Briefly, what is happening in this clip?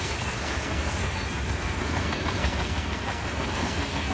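Freight train passing close by: steady rumble and clatter of freight-car wheels on the rails, with sharp clicks.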